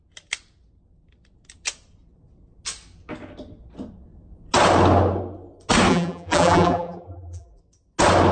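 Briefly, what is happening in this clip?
Taurus Spectrum .380 ACP pocket pistol firing at an indoor range: a string of about seven sharp shots, each with a short echoing tail.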